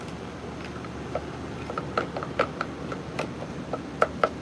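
A utensil knocking and scraping against a plastic food processor bowl as a thick, pasty mixture is stirred: a series of irregular sharp ticks, the loudest a little past four seconds in.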